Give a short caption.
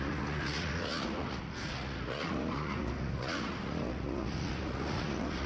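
Kawasaki KX250F's 250 cc four-stroke single-cylinder engine revving up and dropping off again and again as the dirt bike is raced, with pitch climbing through the gears several times. Many short knocks and rattles come from the bike over the rough dirt.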